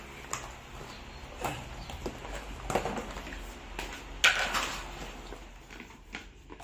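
Foot-pump hose and PVC boat skin being handled while the hose is fitted to the boat's inflation valve: scattered plastic clicks and knocks and rustling, with a louder rustle about four and a half seconds in.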